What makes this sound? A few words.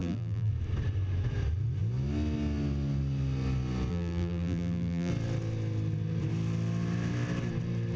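motorcycle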